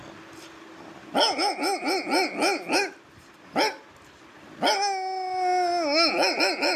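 A man imitating a dog with his voice: a fast run of short barks, about four a second, a single yelp, then a long held note that bends down into another rapid run of barks.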